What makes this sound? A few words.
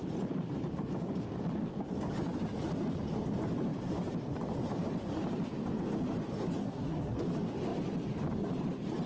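freight train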